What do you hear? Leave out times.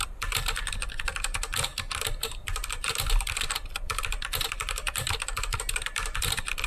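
MageGee MK-Star tenkeyless mechanical keyboard with Jixian Red switches being typed on fast: a dense clatter of keystrokes.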